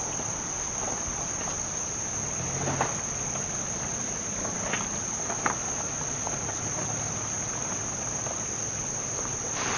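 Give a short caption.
A steady high-pitched insect buzz runs over the rushing water of a rocky stream.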